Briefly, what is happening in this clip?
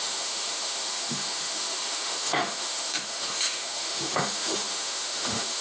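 Chopped shaggy ink cap mushrooms sizzling steadily in a non-stick wok, with a metal spoon scraping and knocking against the pan in scattered clusters as they are stirred. The sizzle is the sound of the mushrooms now frying rather than boiling in their own juices.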